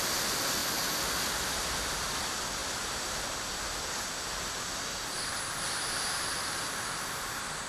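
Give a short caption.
Wind rushing over the onboard camera's microphone of a HobbyKing Skyfun flying-wing model plane in flight, with the thin steady whine of its electric motor underneath.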